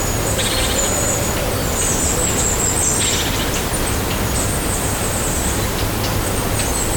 This recording was made using a Zoom H4N, in the woodlands at Embercombe. A fallow deer can be heard 'barking' and moving through the undergrowth. Embercombe is one of the core rewilding sites in Devon Wildland, as well managing the land for nature it is a retreat centre. This recording is part of a series of recordings that will be taken across the landscape, Devon Wildland, to highlight the soundscape that wildlife experience and highlight any potential soundscape barriers that may effect connectivity for wildlife.